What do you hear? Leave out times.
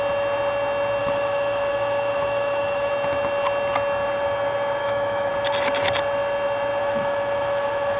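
Steady electrical hum: one strong even tone with fainter higher tones above it, with a few faint ticks here and there.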